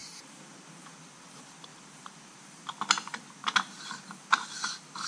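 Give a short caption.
Plastic coolant expansion tank cap on a BMW B58 engine being turned shut by hand.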